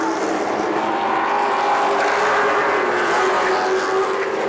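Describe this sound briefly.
A pack of late model stock cars racing around a short paved oval, their engines running loud and hard with the pitch swelling and falling as they go through the turns.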